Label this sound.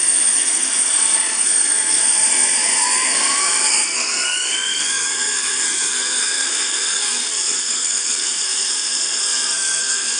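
model turboprop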